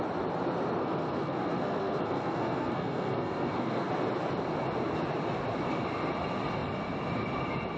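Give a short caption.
Postojna Cave tourist train running along its track through the cave, a steady rolling rumble of wheels and cars.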